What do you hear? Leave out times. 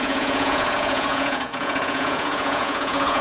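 Turning tool cutting the inside of a spinning hackberry bowl on a wood lathe: a loud, steady scraping hiss of wood being cut.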